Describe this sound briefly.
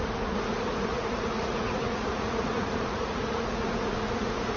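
Honey bees buzzing around an opened hive: a steady, even hum of many bees that holds unchanged throughout.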